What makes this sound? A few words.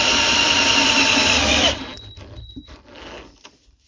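cordless drill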